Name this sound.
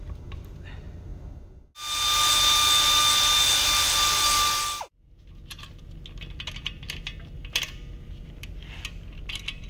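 hand tools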